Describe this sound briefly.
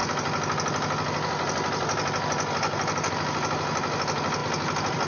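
T-25 tractor's two-cylinder air-cooled diesel engine running steadily while the tractor drives along, heard close from the driver's seat.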